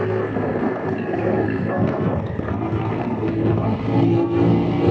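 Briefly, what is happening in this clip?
Engine and wind noise of a moving road vehicle.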